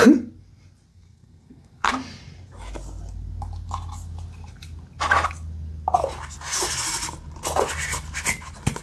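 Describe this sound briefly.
Handling and opening a tube-shaped product package.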